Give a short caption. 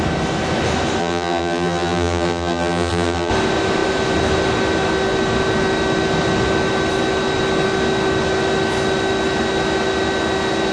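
Earthquake-simulation shake table running, a steady machine hum with several constant tones.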